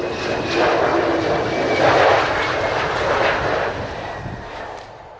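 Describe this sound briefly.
McDonnell Douglas F-4EJ Kai Phantom II's twin J79 turbojets on a low landing approach, passing close: a high whine that falls slowly in pitch over dense jet noise.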